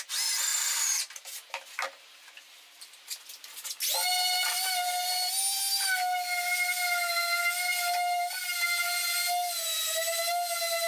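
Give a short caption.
Cordless drill driving screws into OSB in short bursts.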